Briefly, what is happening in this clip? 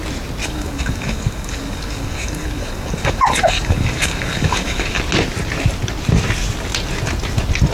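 Three-week-old cocker spaniel puppies feeding from a steel bowl on newspaper: faint scattered clicks and rustles.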